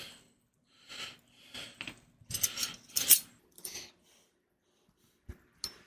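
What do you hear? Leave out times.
Scattered clicks and knocks as hot sauce is poured onto a metal tablespoon.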